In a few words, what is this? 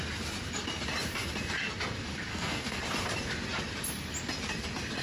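freight train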